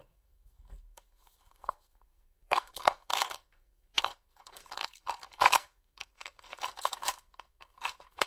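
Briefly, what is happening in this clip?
A hard plastic Disney Cars Red fire truck toy and its accessories being handled.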